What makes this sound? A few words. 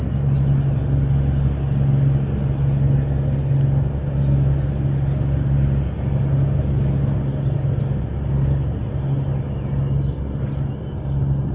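ship engine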